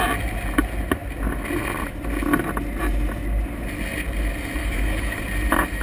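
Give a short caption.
Wind rushing over the microphone of a camera mounted on a hang glider in flight: a steady, heavy rumble of airflow with uneven gusts and a few brief knocks.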